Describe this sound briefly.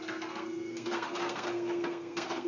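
Chamberlain Wi-Fi garage door opener running as it lowers a sectional garage door: a steady motor whine with clattering and rattling from the door and its rails.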